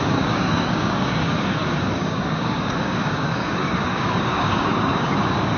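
Steady road traffic noise from a busy street.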